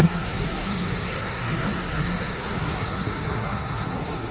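Electric motor of the 2015 Jaguar XJL's power sunshade for the rear panoramic sunroof, sliding the shade closed. A click, then a steady whir with a faint thin tone that stops abruptly near the end.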